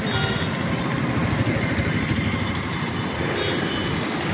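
Steady road traffic noise, a continuous low rumble of passing vehicles.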